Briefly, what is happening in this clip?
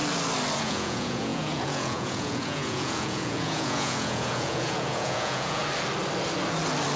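Winged pavement sprint cars racing on an oval, their V8 engines' pitch falling and rising over and over as they lift into the turns and accelerate out. The sound swells louder several times as cars pass close.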